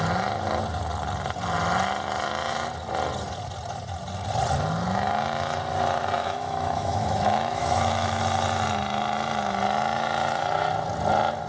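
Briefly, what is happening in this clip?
A mud-bogging truck's engine revving hard again and again, its pitch climbing and falling with each blip of the throttle.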